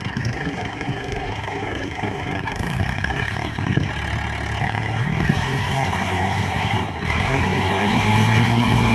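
Mahindra 475 DI XP Plus tractor's three-cylinder diesel engine labouring under load, straining to drag a loaded trailer out of deep sand. The revs and loudness climb from about halfway, then fall away shortly before the end.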